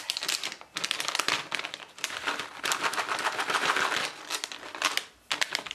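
Foil bag of Purina ONE dry cat food crinkling and rustling as a cat pushes its head into it: a dense run of crackles, loudest about three to four seconds in, with a brief lull near the end.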